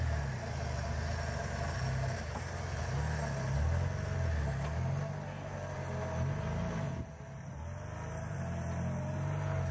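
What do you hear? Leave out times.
Off-road 4x4's engine revving up and down over and over while working to get out of a muddy ditch.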